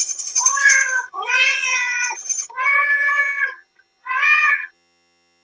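A domestic cat meowing four times: drawn-out calls, each rising and falling in pitch, the last one shorter. A high, thin ringing sound plays under the first call.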